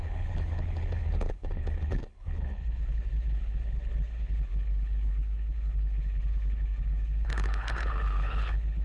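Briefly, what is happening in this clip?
Honda sport bike's engine running with its revs falling as it slows, stepping down in pitch a few times as it changes down, heard from an on-board camera. Heavy wind rumble on the microphone runs under it.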